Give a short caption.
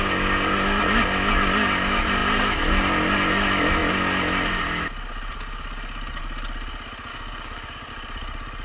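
KTM 350 EXC-F dirt bike's single-cylinder four-stroke engine running while being ridden along a trail, its pitch rising and falling repeatedly as the throttle is worked.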